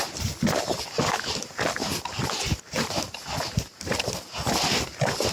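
A hiker's footsteps on a rocky dirt trail, coming unevenly at about two a second over a faint steady hiss.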